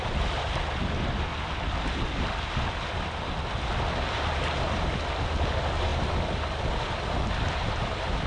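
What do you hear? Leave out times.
Water rushing and hissing along a sailboat's hull as the boat moves through the sea, with wind buffeting the microphone and a steady low rumble.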